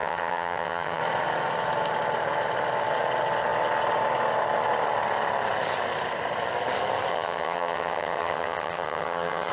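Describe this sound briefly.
Four-stroke engine of a powered paraglider trike, droning steadily in flight.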